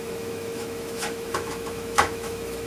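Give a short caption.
A few light clicks and taps as a Wi-Fi expansion card is lined up and knocks against the motherboard slot and case.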